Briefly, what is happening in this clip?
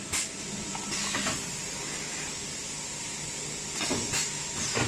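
Multi-roll toilet paper packing machine running with a steady hum and high hiss, broken by sharp clicks and snaps.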